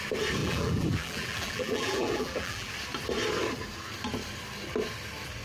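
Beef pieces frying in ghee with spices in a metal pressure cooker, sizzling as a metal slotted spoon stirs and scrapes them, browning the meat with its masala. The spoon clinks sharply against the pot a few times, loudest about five seconds in.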